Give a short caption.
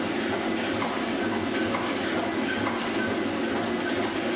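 Caster wheel with a red tread running on a turning metal test drum: a steady, loud rumbling rattle with many small scattered clicks.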